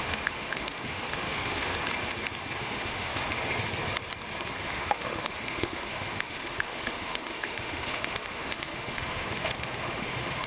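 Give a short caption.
Jharkhand Swarna Jayanti Express coach running at speed, heard from outside the car: a steady rush of wheel-on-rail noise and passing air, with scattered small clicks from the wheels and track.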